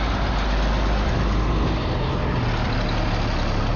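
Case IH Steiger 9350 articulated tractor's diesel engine running steadily under load as it pulls a cultivator through the soil, passing close by.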